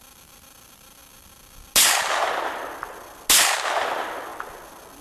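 Two shots from a Kel-Tec SUB-2000 9mm blowback carbine, about a second and a half apart, each a sharp crack followed by a long fading echo.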